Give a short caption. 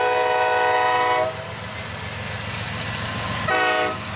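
Air horn of a CSX diesel locomotive leading an autorack freight train, sounding the grade-crossing signal.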